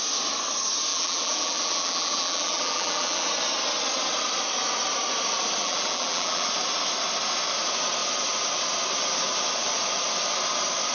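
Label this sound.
gas torch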